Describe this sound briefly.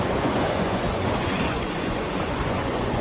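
Sea surf washing and breaking against shoreline rocks in a steady rush that swells and eases.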